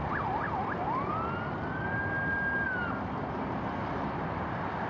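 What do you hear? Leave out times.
Police car siren over steady road traffic noise.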